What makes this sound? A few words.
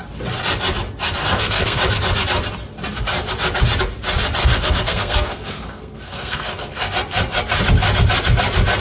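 scrubbing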